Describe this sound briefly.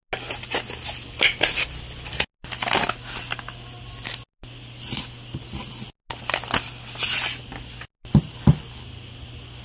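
Thick slime being stretched, squeezed and poked by gloved hands in a plastic tub, making irregular sticky crackles, pops and tearing sounds. It comes in a run of short clips, each cut off suddenly.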